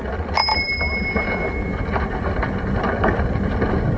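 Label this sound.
bicycle bell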